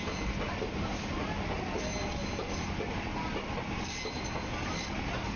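Electric band saw (bone-cutting saw) running with a steady hum as its blade cuts through tuna flesh and bone, with several brief higher rasps as the blade bites.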